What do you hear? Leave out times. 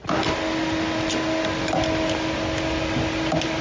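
A steel spanner clinking against a bolted terminal clamp as it is worked loose, giving about six sharp, irregular metallic clicks. A steady low hum runs underneath.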